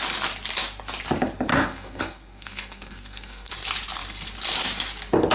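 Foil and paper wrappers of chocolate bars crinkling and tearing as the bars are unwrapped by hand, with two sharper, louder rustles. The sound cuts off abruptly near the end.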